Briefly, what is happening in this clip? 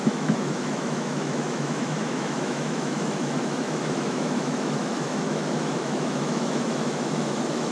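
Whitewater churning loudly around an open canoe's bow in a rapid.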